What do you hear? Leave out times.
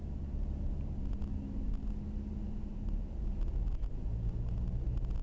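Mercedes car's engine and road noise heard from inside the cabin.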